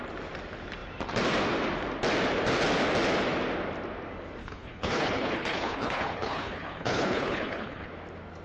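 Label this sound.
fireworks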